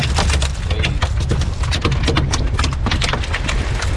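Wind rumbling on the microphone, with a rapid run of irregular clicks and taps while a hooked fish is brought in to the boat on rod and reel.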